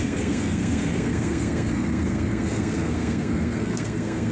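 Steady low rumble of a ship's running machinery, with brief rustles of a padded thermal jacket being pulled on near the start and again near the end.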